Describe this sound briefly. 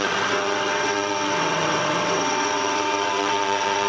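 Bianchi Laser 994 key cutting machine milling a high-security car key blade: its cutter motor runs with a steady whine.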